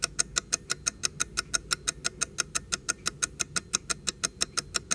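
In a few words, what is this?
clicking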